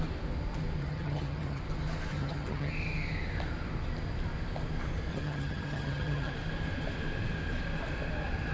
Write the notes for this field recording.
in the Platform, Sony PCM D50 + Soundman OKM II